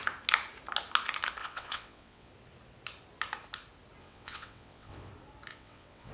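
Plastic Kinder Joy egg shells clicking and crinkling as one is grabbed from a pile, a dense clatter for about two seconds, then a few scattered crinkles as the foil seal is peeled off the egg's plastic half.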